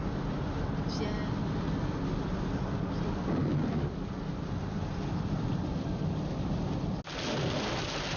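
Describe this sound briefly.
Rain on a moving car, heard from inside the cabin, over a steady low road and engine rumble.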